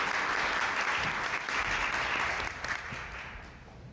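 Audience applauding, then dying away about three seconds in.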